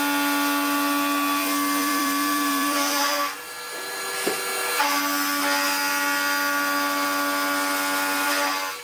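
Square-shoulder milling cutter with indexable inserts side-milling Ck45 carbon steel: a loud, steady, high-pitched whine made of several pitches at once. It drops off about three and a half seconds in and starts again about a second and a half later, then fades just before the end.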